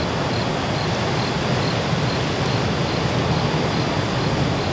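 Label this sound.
cricket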